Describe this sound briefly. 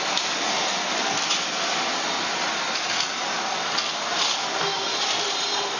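AEG Bubble canister vacuum cleaner running steadily as its floor nozzle is pushed over a wooden floor, a rushing hiss of suction.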